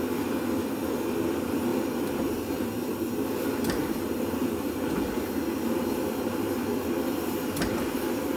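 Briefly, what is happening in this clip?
Gas forge burner running steadily, a constant, even rush of flame with no change in level, broken only by a few faint light clicks.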